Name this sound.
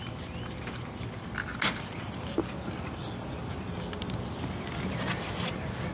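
grape harvesting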